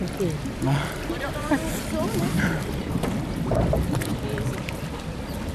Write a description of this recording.
Aareschwimmbad Marzili, Turmspringen, Jugendliche mit Drive bei der Sache, Mutproben